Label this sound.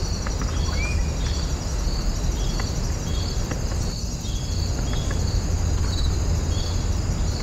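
insects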